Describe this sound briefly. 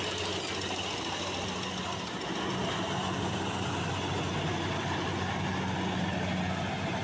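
Kubota DC-70 rice combine harvester running while it cuts, its diesel engine giving a steady hum under the clatter of the machinery.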